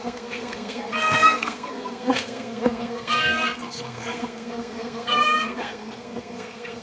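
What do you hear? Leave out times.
Stingless bees buzzing as a steady hum around an opened hive box.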